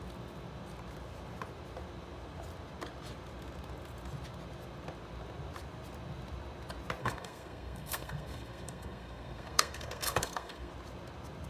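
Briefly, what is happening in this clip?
Unboxing handling of a USB charging hub's cardboard box, paper insert and plastic tray with wrapped cable.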